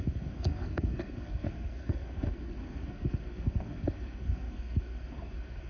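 Footsteps and handling knocks from a handheld phone carried through rooms: irregular low thumps and a few sharper clicks, roughly one every half second to a second, over a steady low rumble.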